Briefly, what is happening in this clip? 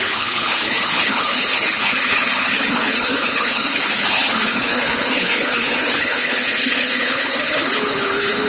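Several small radio-controlled model boat engines running together, their pitch sweeping up and down as they are revved.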